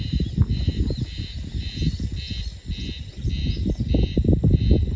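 A high, rhythmic chirping call repeating about twice a second, from an animal such as an insect, frog or bird, over a loud, uneven low rumble.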